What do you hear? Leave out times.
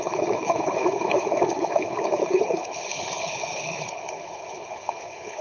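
Scuba regulator breathing heard underwater.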